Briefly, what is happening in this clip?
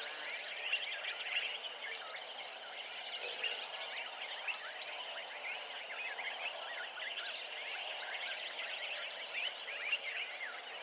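Insect chorus in the bush.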